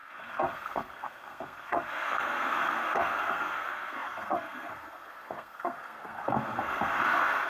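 Seawater rushing and sloshing along a kayak's hull in shallow surf, swelling and easing as waves pass, with irregular sharp knocks on the hull, the loudest about a second apart. Heard close through a deck-mounted camera, so the knocks sound hard.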